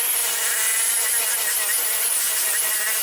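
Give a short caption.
Electric rotary polisher with a foam pad running steadily, buffing rubbing compound on an oxidized plastic headlight lens.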